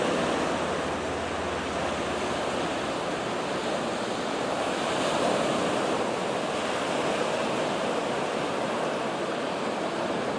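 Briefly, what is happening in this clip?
Atlantic surf: small waves breaking and foam washing up a flat sandy beach, a loud, steady rushing that swells now and then.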